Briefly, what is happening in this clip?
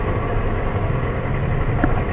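A small boat's motor idling: a steady low rumble, with a few faint knocks.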